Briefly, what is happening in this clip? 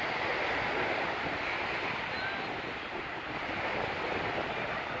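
Small waves washing up on a sandy beach, a steady rush of surf, with wind blowing on the microphone.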